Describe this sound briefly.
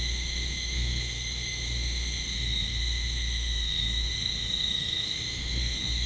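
Whine of the Colco Apache AH-64 RC helicopter's motor and rotor heard from the onboard camera, a steady high-pitched tone over a low rumble of wind buffeting the microphone.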